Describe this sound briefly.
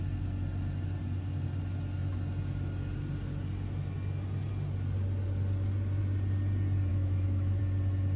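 John Deere tractor engine running steadily under load while pulling a seed drill, heard from inside the cab as a steady low drone.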